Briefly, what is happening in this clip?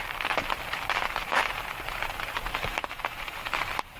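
Rain pattering on a surface: a steady hiss with many irregular sharp drop ticks.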